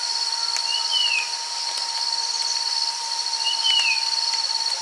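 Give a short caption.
Outdoor ambience dominated by steady, high-pitched insect buzzing and trilling.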